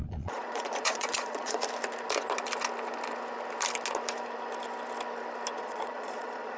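Scattered light clicks, taps and rattles as a small Positron LT 3D printer is set down and handled, its plastic parts, rails and power cables knocking against the desk. A few sharper knocks come at about 1, 2.3 and 4 seconds in, over a faint steady hum.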